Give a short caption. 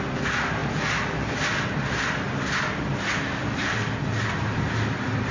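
Gas-fired rotary drum tea fixation machine running.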